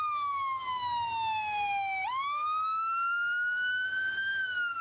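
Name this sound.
siren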